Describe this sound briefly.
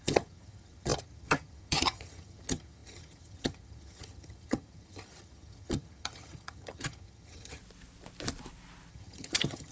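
Fluffy shaving-cream slime being squeezed, poked and pulled apart by hand.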